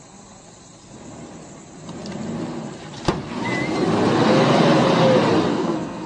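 Vehicle engine revving up and easing back down, with a sharp knock about midway and a short harsh burst near the end.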